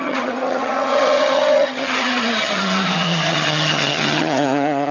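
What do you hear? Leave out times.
Rally car engines revving hard up a twisty hill road, the pitch rising and falling with throttle lifts and gear changes. Tyres squeal briefly a few times through the bends.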